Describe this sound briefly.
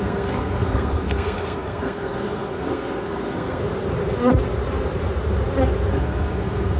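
Honey bees buzzing around an open hive, a steady hum.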